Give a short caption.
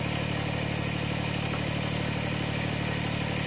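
Kubota BX25D's three-cylinder diesel engine running steadily, with no change in speed.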